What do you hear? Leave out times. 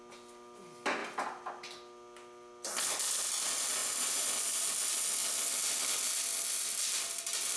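Angle grinder cutting metal in four bursts of harsh grinding noise.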